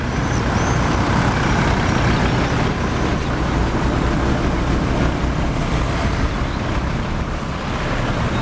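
A steady, loud rumble and hiss of a running engine or heavy vehicle, with a few faint bird chirps in the first couple of seconds.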